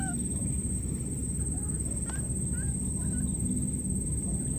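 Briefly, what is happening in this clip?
Scattered short chirping animal calls over a steady low background noise, with a thin steady high-pitched whine throughout.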